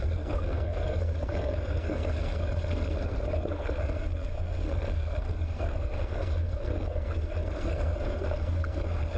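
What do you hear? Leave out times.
Steady rush of water past an underwater camera, under a constant low drone.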